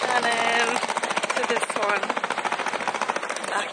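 Small hard wheels of a rolling suitcase clattering over paving slabs: a rapid, even rattle of many ticks a second, with faint voices over it.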